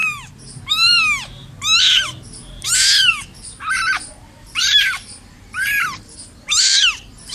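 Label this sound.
kitten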